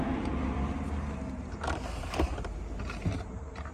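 Low steady hum inside a stopped car, fading over the first couple of seconds, with a few small sharp clicks and taps.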